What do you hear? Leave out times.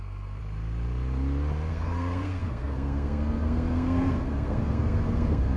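BMW R 1250 GS boxer-twin engine accelerating hard.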